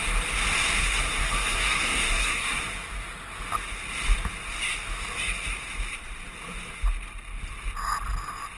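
Mountain bike ridden fast down a loose dirt and gravel track, heard from a helmet-mounted camera: wind buffeting the microphone as a low rumble, tyres hissing over the dirt, and a few sharp knocks as the bike jolts over bumps, about four seconds in and again around seven seconds.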